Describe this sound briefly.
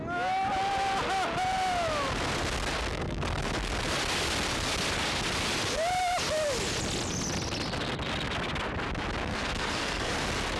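B&M dive coaster train running at speed, with heavy wind rushing over the microphone. Riders scream several times.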